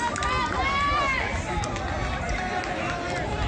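Indistinct voices of spectators talking and calling out around the track, over a steady low rumble.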